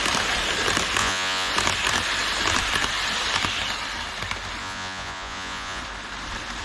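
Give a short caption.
HO scale model trains rolling on KATO Unitrack: a steady rattling hiss of metal wheels on rails and track joints.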